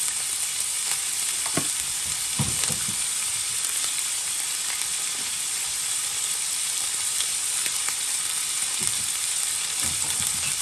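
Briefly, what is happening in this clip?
Sliced meat and chopped garlic sizzling steadily in hot oil in a nonstick frying pan.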